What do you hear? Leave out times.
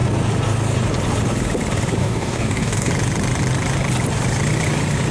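Engine of a 2015 Honda FourTrax Foreman Rubicon 4x4 ATV, a single-cylinder four-stroke, running steadily while the machine rides over a rough dirt trail, heard close up from the machine itself.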